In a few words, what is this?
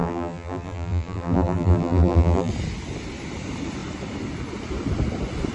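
drone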